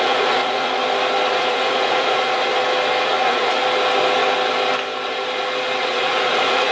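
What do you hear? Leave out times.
Machinery running steadily: a rough mechanical drone with several fixed whining tones over it, unbroken.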